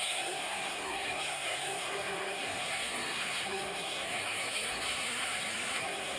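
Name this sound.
motorcycle engine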